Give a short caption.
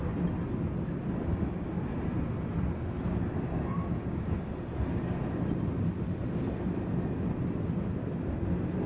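Freight train's tank cars and covered hopper cars rolling past, a steady rumble of steel wheels on the rails.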